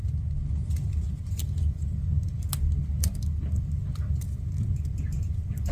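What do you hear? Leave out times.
Origami paper crinkling and crackling as hands fold and pinch it into shape: scattered sharp ticks and crackles over a steady low rumble.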